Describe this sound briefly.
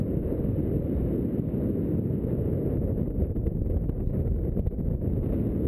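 Wind buffeting the microphone of a camera on a flying paraglider.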